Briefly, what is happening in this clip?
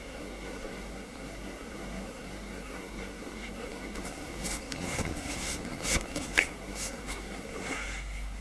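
Steady electrical mains hum, a stack of even low tones.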